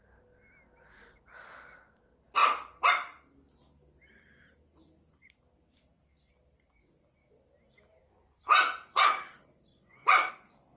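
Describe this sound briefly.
Small pinscher dog barking in short, sharp barks.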